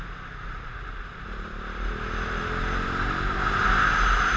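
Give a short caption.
Heavy wind noise on the camera from a KTM 390 Duke at track speed.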